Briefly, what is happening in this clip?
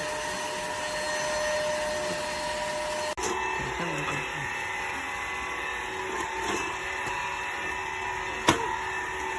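DIBEA D18 cordless stick vacuum cleaner running, a steady high motor whine over the rush of suction.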